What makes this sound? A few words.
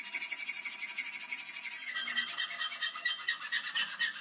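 sanding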